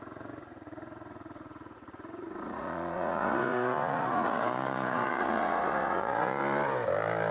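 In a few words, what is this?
motorcycle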